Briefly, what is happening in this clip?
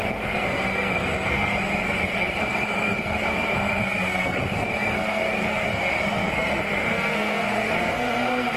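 Walkera QX350 quadcopter's electric motors and propellers buzzing steadily, picked up close by its onboard camera, with small wavers in pitch as it manoeuvres.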